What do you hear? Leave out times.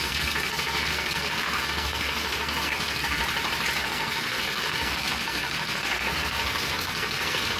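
A half-inch bearing-type pump driven by a 12-volt DC motor, running steadily off a battery, with water pouring from its hose into a tank.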